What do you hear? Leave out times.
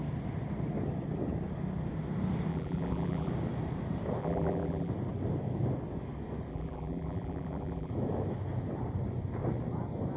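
Wind rushing over the microphone of a moving vehicle, over a steady low engine hum.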